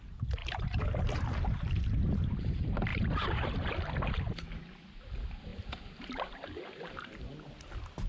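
Kayak paddle dipping and splashing, with water dripping, over a low wind rumble on the microphone. The rumble drops away about halfway through.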